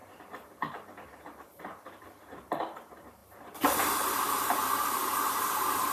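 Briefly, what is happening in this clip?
Hoover H-Wash 300 Plus front-loading washing machine tumbling its load in the wash: the drum turns with sloshing water and soft knocks.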